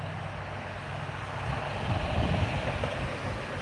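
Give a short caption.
Wind gusting and buffeting the microphone ahead of a thunderstorm, over a steady low hum.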